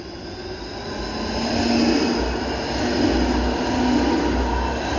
Sound effects > Vehicles
tram rain 09
rain, tram, motor